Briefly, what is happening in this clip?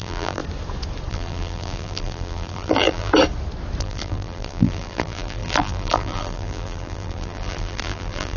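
Kitchen knife cutting bell peppers and an onion on a wooden cutting board.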